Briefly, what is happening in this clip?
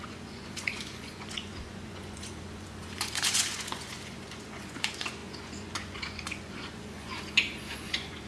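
Close-up biting and chewing of a Subway Philly cheesesteak sub, with the crusty bread crunching in irregular bites and chews.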